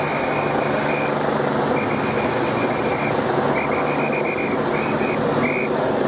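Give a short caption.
Motorcade cars and escort vehicles passing on a wet road: steady traffic and tyre hiss.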